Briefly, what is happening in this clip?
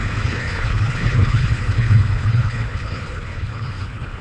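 Wind rushing over the camera microphone of a paraglider in flight.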